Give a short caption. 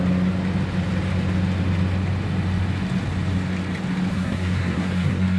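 Kubota rice combine harvester running at steady working speed, a continuous low diesel drone from its engine and threshing machinery.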